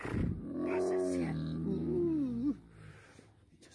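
A tiger giving one low, pitched call of about two and a half seconds. It opens with a rough burst, and its pitch wavers and bends near the end before it stops.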